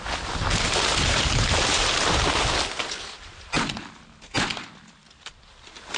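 Dry corn stalks and leaves rustling as a hunter pushes through standing corn, followed by two sharp, loud cracks less than a second apart, about halfway in.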